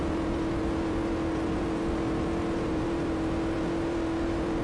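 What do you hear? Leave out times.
Stock car V8 engine running at a steady high speed around the oval, heard from inside the cabin. It makes a loud, constant drone whose pitch barely changes, over heavy wind and road noise.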